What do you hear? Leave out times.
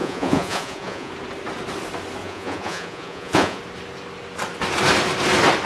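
Scattered sharp knocks of handling work.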